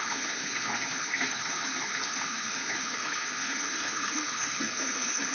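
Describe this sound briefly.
Water pouring from a glass waterfall-spout basin faucet into a sink.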